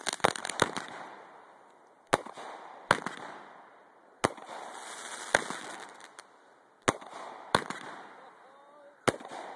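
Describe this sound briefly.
Consumer ground fireworks.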